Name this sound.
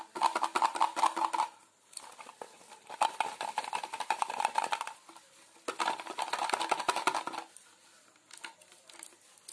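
candy wrappers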